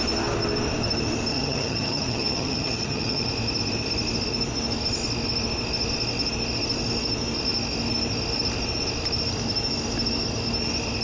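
Night-time chorus of crickets and other insects: a steady, high-pitched, rapidly pulsing trill, with a fainter, lower trill under it and a faint low hum.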